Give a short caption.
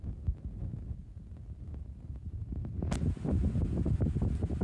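Blaupunkt and Schallen 16-inch plastic pedestal fans running on medium, their airflow buffeting the microphone with a rumbling rush that comes and goes. There are a few sharp clicks.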